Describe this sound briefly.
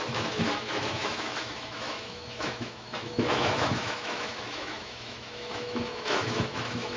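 Bissell upright vacuum cleaner running steadily while sucking up plastic water bottle caps and fake coins from a carpet, the pieces clattering and rattling through the nozzle. Several louder surges of clatter come as it is pushed through thicker patches of caps.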